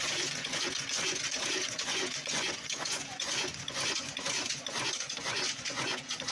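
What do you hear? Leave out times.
Old 22 hp horizontal diesel engine with a big flywheel running steadily at about 300 rpm, belt-driving a tube-well pump. It has an even, repeating beat with a metallic clatter over it.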